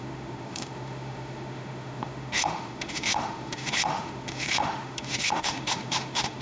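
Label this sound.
kitchen knife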